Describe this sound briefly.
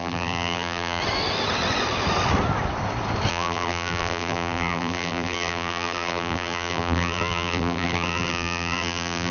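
Kyosho Ultima 2WD electric RC buggy running on a dirt course: its motor and gears whine, rising and falling in pitch as the throttle is worked, with grit scattering under the tyres.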